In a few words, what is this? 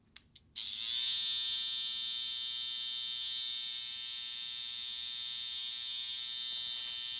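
hair clippers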